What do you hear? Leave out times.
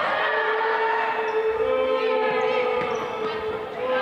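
Volleyball rally: players' and spectators' voices calling and shouting throughout, with sharp ball contacts now and then.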